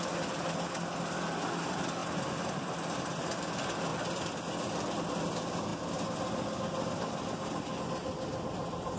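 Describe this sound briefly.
Astec ProSizer 3600 portable plant crushing recycled asphalt pavement. Its horizontal-shaft impact crusher, vibrating feeder, high-frequency screen and conveyors run together as a steady, unbroken mechanical din.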